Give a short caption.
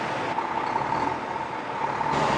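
Foden Alpha 420 truck's engine exhausting through straight pipes, revved in repeated blips that rise and fall in pitch.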